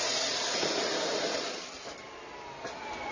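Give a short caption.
Abrasive chop saw cutting steel pipe: the motor whines up.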